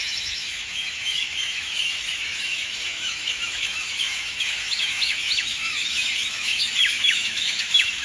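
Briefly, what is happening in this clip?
Many small birds chirping and twittering continuously in high, quick notes, with a few louder calls standing out now and then.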